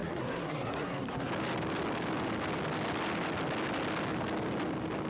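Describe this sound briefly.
Mini jet boat's engine running at a steady speed under a loud rushing noise.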